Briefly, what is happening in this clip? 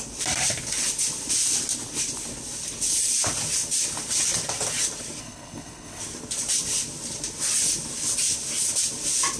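Dishes and utensils being handled on a kitchen counter.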